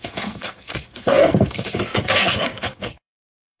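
Creative Craft Products paper trimmer trimming a tab off a piece of card, with clicks and taps as the card is set against the rail and a scraping stretch as the blade is drawn along it. The sound cuts out for about half a second near the end.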